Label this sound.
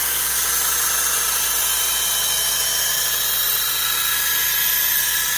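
belt grinder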